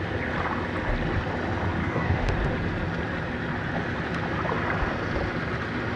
When the large ferry boat that links the small island of Tilos to Piraeus arrives in port, the smaller yachts and fishing boats have to leave their berths while it unloads cars and passengers. this recording captures this process. small boats start engines and leave around 3', Diagoras arrives around 12' and leaves around 23'30". Aquarian audio hydrophone / Tascam DR40